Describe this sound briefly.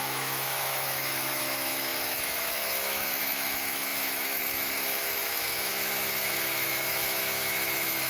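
Corded electric hammer drill running steadily as its long bit bores a hole down through a wooden floor, drilling holes for a termiticide treatment.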